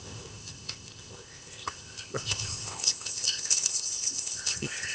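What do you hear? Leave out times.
Chopped onions sizzling faintly in hot mustard oil in an iron kadhai over a wood fire.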